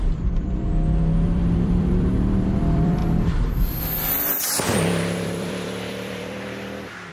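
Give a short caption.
Tuned 2.2-litre five-cylinder turbo engine of a 1992 Audi S2 Coupé accelerating hard, its revs rising and dropping repeatedly as it shifts through the gears.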